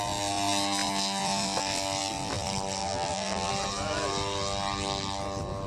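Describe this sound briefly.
Engines and propellers of a large radio-controlled PBY Catalina model flying boat running in flight overhead: a steady drone whose pitch shifts a few times.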